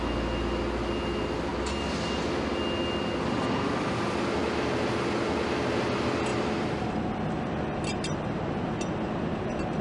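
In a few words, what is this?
shipyard machinery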